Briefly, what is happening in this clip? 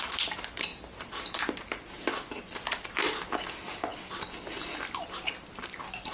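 A person chewing a slightly firm fruit gum with the mouth closed.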